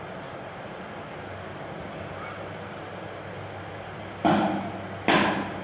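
Steady low room hum, then two short, loud noisy bursts about four and a half and five and a half seconds in, each fading quickly.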